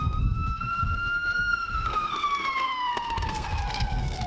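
Emergency-vehicle siren in a slow wail: the tone peaks about one and a half seconds in, falls steadily, and starts rising again at the very end, over a low rumble.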